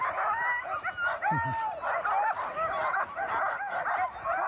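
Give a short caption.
A team of sled dogs barking, yipping and whining in a dense, unbroken chorus of many overlapping voices: the excited din of harnessed dogs straining to run at a race start.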